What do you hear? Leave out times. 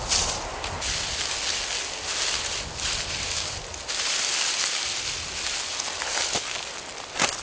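Dead dry grass being pulled up and bunched by hand for a tinder bundle.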